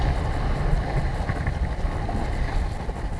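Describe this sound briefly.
Steady wind noise on the microphone with rushing, splashing water from a small boat underway in choppy sea.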